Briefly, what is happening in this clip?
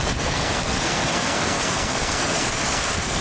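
Sea surf washing up and back on a sandy shore, with strong wind rumbling on the microphone.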